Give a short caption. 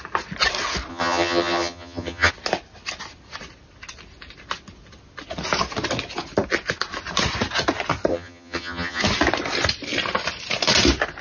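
Clear plastic binder pocket sleeves rustling and crinkling as they are handled and turned, coming and going with short quiet pauses, with small clicks.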